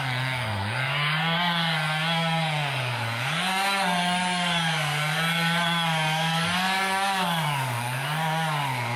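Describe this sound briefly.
Gas chainsaw cutting a standing tree. The engine runs continuously, its pitch dropping and recovering again and again as the chain works through the wood.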